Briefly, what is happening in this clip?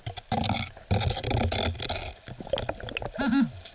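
Underwater water noise picked up by a submerged camera in a river: gurgling and rushing in uneven surges, with scattered sharp knocks and scrapes of rocks and gravel being moved.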